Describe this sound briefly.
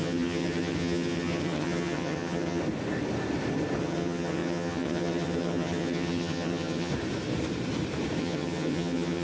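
Steady running noise of a German n-Wagen (Silberling) passenger coach at speed, with wheels rolling on the rails, in a regional train hauled by a Class 185 electric locomotive.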